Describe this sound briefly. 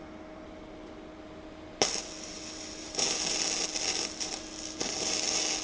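Flux-core MIG welding arc from a YesWelder DP200 running 0.035-inch gasless wire, crackling and spitting as tacks are laid.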